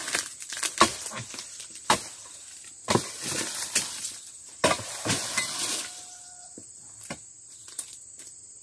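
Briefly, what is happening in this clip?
A sharp dodos (chisel-bladed pruning pole) chopping into the hard bases of oil palm fronds, an irregular series of sharp strikes.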